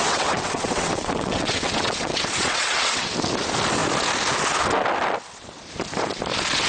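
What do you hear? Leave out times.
Rushing wind buffeting the camera microphone of a skier skiing downhill, mixed with the hiss of skis sliding on packed snow.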